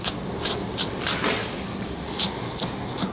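A knife slicing through a whitetail deer's hide and hair as it is cut free around the front leg: a faint, irregular run of short, crisp snicks.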